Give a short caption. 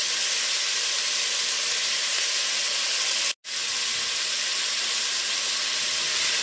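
Cubes of pork sizzling steadily as they fry in hot oil in a stainless steel pot, rendering out their fat.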